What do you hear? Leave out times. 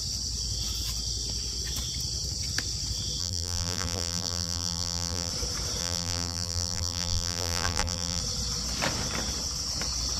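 Insect chorus: a steady, high-pitched chirring.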